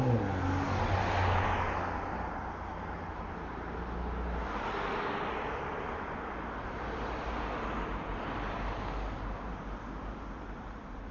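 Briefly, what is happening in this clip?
Street traffic.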